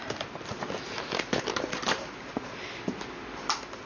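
Product packaging being opened by hand: irregular crinkling, crackling and sharp clicks of the wrapping being pulled and torn open.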